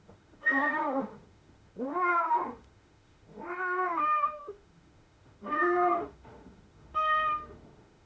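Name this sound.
cat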